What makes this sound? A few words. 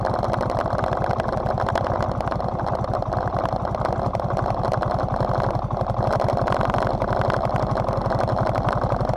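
boat engine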